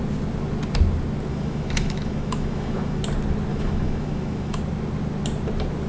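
Scattered, irregular clicks from a computer mouse and keyboard, about eight in all, over a steady low hum.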